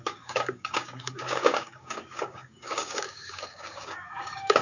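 Irregular clicks and crackles as a screwdriver pries a heat-softened plastic motorcycle headlight lens away from its housing and the glued seam gives way bit by bit.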